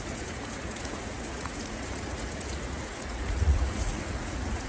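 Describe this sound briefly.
Steady rain falling.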